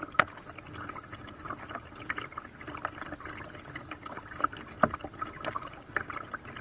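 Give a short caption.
Paddling a small boat on a lake: water splashing and dripping off the paddle and lapping against the hull as a steady crackle.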